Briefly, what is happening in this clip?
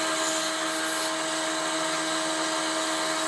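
An electric power tool switches on and runs with a steady hum.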